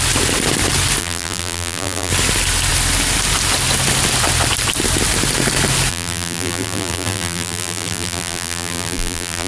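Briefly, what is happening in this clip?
Steady rain falling.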